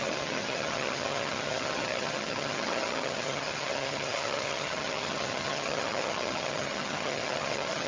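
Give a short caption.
Pet force dryer running steadily, blowing air through its corrugated hose onto a wet husky's coat: rushing air with a constant whine.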